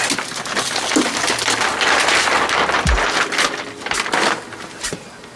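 Plastic potting-mix bag crinkling and rustling as handfuls of soil are scooped out of it and dropped into a planter, with irregular crisp crackles throughout.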